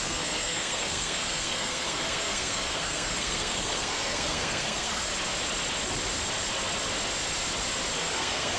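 Loud, steady hiss of static from an analog FPV video receiver's audio channel, with a faint wavering tone underneath.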